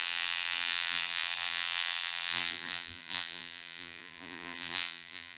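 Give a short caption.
Battery-powered TrackMaster toy train motors and gearboxes whirring steadily.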